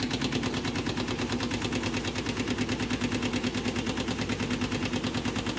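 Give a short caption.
15 kg top-loading washing machine spinning its tub at high speed on spin: a steady motor-and-drum hum with a fast, continuous rattle.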